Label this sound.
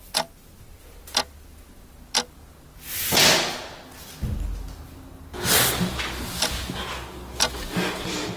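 clock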